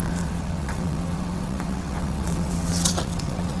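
Craft knife blade cutting through paper on a cutting mat: faint scratchy strokes, a little stronger about two and a half to three seconds in, over a steady low hum.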